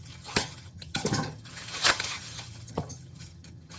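Plastic bubble wrap crinkling as it is cut open with scissors, with irregular sharp crackles and snips.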